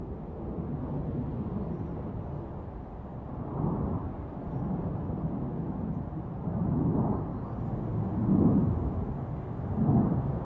At the beach, In the woods, Sound of the waves, Aircraft flying through
Zoom H2n MS+XY